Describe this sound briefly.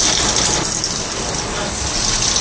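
Batter-coated potato vadas deep-frying in hot oil in a kadai: a steady sizzle and crackle of bubbling oil.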